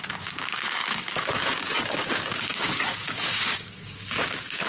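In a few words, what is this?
plastic bag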